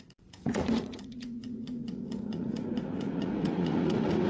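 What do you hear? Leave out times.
Alento air fryer being loaded and started: a few clunks and knocks of the basket and dial.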